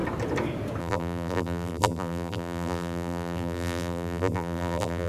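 Scattered light metallic clicks and taps of hand tools, a socket ratchet among them, working at a motorcycle engine's distributor, with one sharper click about two seconds in.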